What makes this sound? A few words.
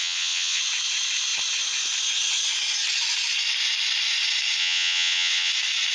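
pullback toy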